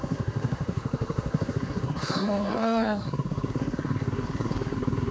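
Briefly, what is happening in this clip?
Motorcycle engine running while riding, with a steady rapid firing pulse.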